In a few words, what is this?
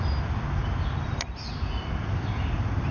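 bird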